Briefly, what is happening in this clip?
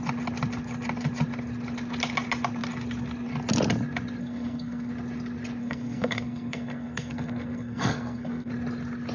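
Screws being backed out with a hand screwdriver from the motor bracket inside a Big Mouth Billy Bass's plastic plaque: scattered light clicks and scrapes of the driver and screws on plastic.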